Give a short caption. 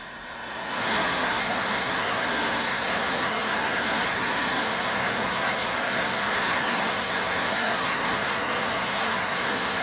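Circular sawmill running with a steady machine noise, the spinning saw and its power unit, with no log being cut.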